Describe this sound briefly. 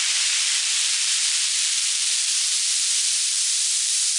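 Test signal for speakers: a band of noise that sweeps slowly and steadily upward in pitch, from deep bass to high treble. It is played the same in both channels, so it should sound centred and stable between the speakers.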